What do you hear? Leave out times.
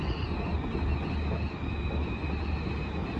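Semboku Rapid Railway 5000 series electric train running at speed, heard from inside the front car: a steady rumble of wheels on rail with a high, wavering squeal.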